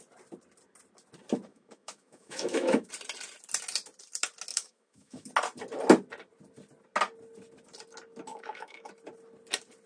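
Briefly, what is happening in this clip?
Small toiletries and containers handled and set down on a bathroom counter and in a drawer: irregular clicks, knocks and rustles.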